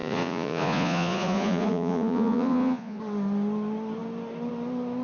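Ford Escort Mk2 rally car accelerating hard, its engine note climbing steadily. About three seconds in the pitch drops sharply at an upshift, then climbs again more slowly as the car pulls away and grows quieter.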